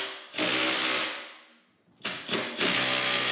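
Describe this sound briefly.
Hercules 20-volt brushless cordless impact driver with a 24 mm socket hammering on the flywheel nut of a Kawasaki 340 two-stroke snowmobile engine. It runs in several bursts that stop and start sharply.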